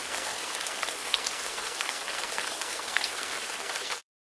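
Steady, rain-like hiss with faint scattered crackles, cutting off abruptly about four seconds in.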